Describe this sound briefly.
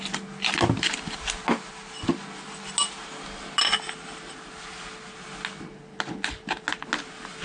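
A small brass hand tool clinking and scraping against a small cup as potting soil is scooped and tapped into plastic seedling cell trays: irregular light clicks and taps.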